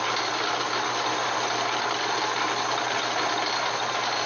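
Atlas/Craftsman 12-inch metal lathe running steadily in reverse, its motor and gear train driving the carriage back along the engaged lead screw to return the tool for the next thread-cutting pass.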